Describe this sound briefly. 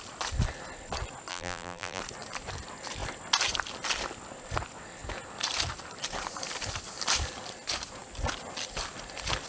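Footsteps of a person walking at a steady pace on a dirt trail scattered with leaves, with occasional sharper rustles.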